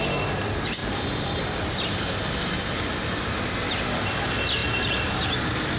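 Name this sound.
background noise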